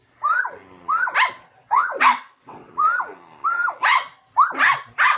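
A dog barking in play: about a dozen short, high barks, roughly two a second, each rising then falling in pitch.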